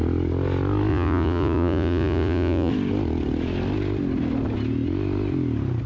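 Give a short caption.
Kawasaki KLX pit bike's small four-stroke single-cylinder engine running under way, its revs rising and falling as the rider works the throttle through the gears.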